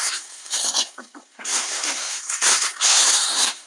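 Paper packaging rustling and crinkling in several bursts as it is handled and pulled apart, the loudest burst near the end.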